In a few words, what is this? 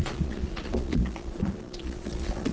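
handling noise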